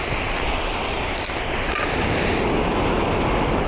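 Steady hiss of sea surf and wind on a pebble beach, with a few sharp clicks of pebbles knocking underfoot as someone steps across the stones.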